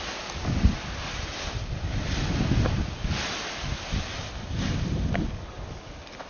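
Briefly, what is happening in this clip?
Wind buffeting the microphone in uneven gusts.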